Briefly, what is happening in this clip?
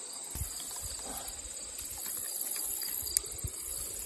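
Steady high-pitched insect drone from the streamside vegetation, with a few faint clicks and knocks.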